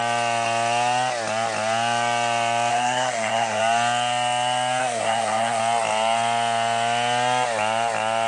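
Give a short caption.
Stihl two-stroke chainsaw running at low speed.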